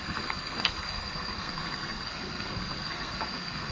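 Water trickling and splashing steadily into a fish pond, with a thin steady high-pitched tone over it and one sharp click just under a second in.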